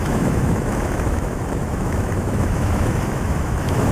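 Wind buffeting the microphone over the rush of water along the hull of a Moody 42 sailing yacht under sail, making about six knots in roughly 15 knots of southwesterly wind. A loud, steady rumbling noise with no letup.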